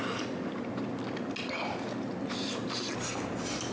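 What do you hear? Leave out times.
Close-miked eating of hot sundae gukbap (Korean blood-sausage soup): slurping broth from a wooden spoon, chewing, and breathing through the nose, with small clicks of the spoon against the earthenware pot. Several louder slurps stand out.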